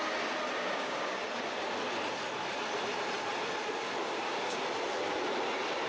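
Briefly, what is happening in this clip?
Train passing close by at speed.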